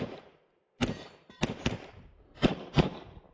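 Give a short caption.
Handgun shots fired during a practical-shooting stage run.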